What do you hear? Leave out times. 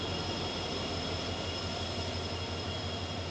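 Indian Railways WDG4 diesel locomotive (EMD two-stroke engine) approaching slowly and running past at the head of a goods train.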